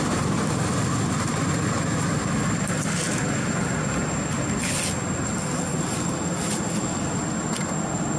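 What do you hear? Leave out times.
Road traffic.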